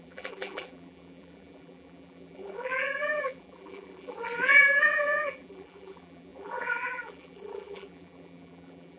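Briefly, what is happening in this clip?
Domestic tabby cat yowling during a mating mount: about five drawn-out, wavering cries.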